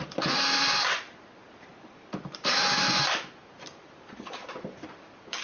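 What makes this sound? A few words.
cordless drill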